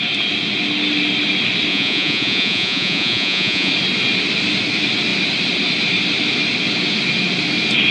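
Automatic car wash running, heard through a glass window: a steady rushing hiss of water spraying and machinery, which gets a little louder near the end.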